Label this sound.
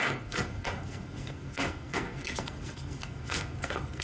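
playing cards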